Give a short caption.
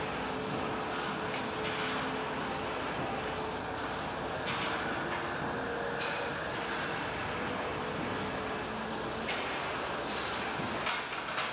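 Gym background noise.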